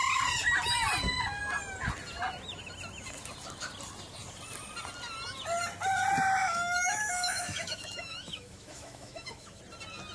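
Roosters crowing: one loud crow right at the start and a second, lower crow about five and a half seconds in, with chickens clucking between and after.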